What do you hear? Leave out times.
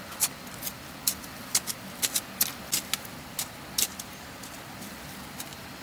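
Small metal knife blade stabbing and scraping into dry, stony soil during hand digging.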